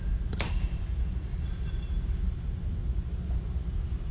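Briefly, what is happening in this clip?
Baseball bat striking tossed balls in batting practice.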